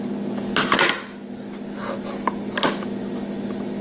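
A few light, sharp clicks and taps from a plastic blush compact being snapped shut and handled, the loudest pair about a second in and two more near three seconds.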